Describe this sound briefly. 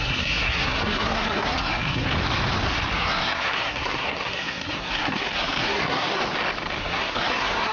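Skis carving and scraping over hard-packed snow at speed, a continuous rough hiss that dips briefly between turns, mixed with heavy wind buffeting on the microphone.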